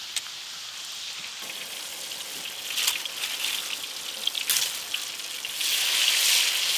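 Spiral-cut potatoes deep-frying in hot oil: a steady sizzle with scattered crackles and pops, growing louder about five and a half seconds in.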